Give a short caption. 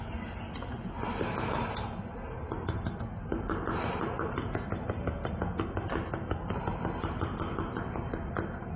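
Small handling noises of experiment equipment.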